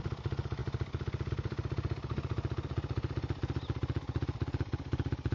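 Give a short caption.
Kawasaki KX450F dirt bike's single-cylinder four-stroke engine idling steadily.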